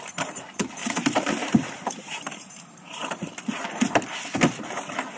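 English bulldog scrambling up a plastic slide: irregular clicks and scrapes of its claws on the plastic.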